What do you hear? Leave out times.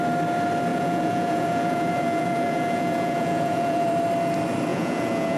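Cabin noise of a Boeing 777-200ER during the climb after takeoff: a steady roar from its GE90 turbofans, with a high whine that drifts slightly lower in pitch.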